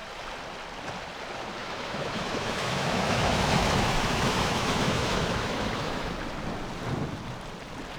Soundscapes > Nature
The Normandy sea 3
English Channel sea from normandie, Granville. Recorded on December 31, 2025 with Stogie's microfon in a ZOOM F3.
beach, ocean, sea, water, waves